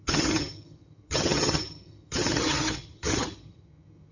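Impact gun hammering in five short bursts about a second apart, loosening the flywheel nut on an ATV engine's crankshaft.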